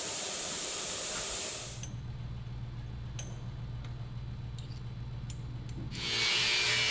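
Power tool cutting through the welds that hold a grill shell to a car chassis. A loud cutting noise stops about one and a half seconds in, leaving a low hum and a few light clicks, and a second cut with a steady whine starts about five and a half seconds in.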